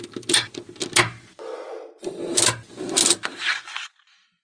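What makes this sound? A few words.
magnet balls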